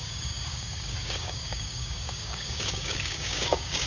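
Steady low rumble of wind on the microphone outdoors, with scattered faint clicks and one short squeak about three and a half seconds in.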